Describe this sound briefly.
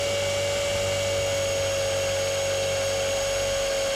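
Motor and propeller of a small radio-controlled plane, heard from a camera mounted on the airframe.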